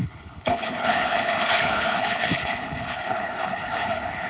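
Oxyacetylene brazing torch lit with a sharp pop, then hissing steadily as its flame burns.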